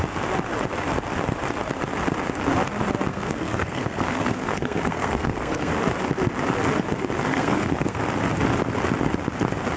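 Steady rain falling on shallow floodwater: a continuous hiss made of countless small drop splashes.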